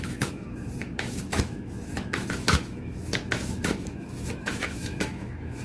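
Oracle cards being shuffled by hand: an irregular run of sharp card flicks and taps, a few each second, the loudest about two and a half seconds in.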